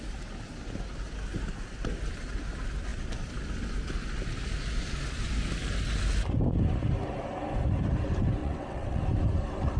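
Wind buffeting the camera microphone, a low rumbling that gusts hardest about two-thirds of the way through, with smaller gusts after.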